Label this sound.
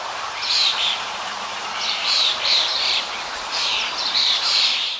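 chirping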